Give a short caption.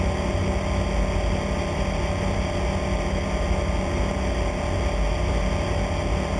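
Light aircraft's engine and propeller droning steadily in flight, with a constant rush of air noise.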